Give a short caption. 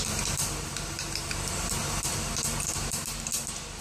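Mustard seeds spluttering in hot oil in a small stainless-steel pot, a dense run of irregular sharp pops and crackles.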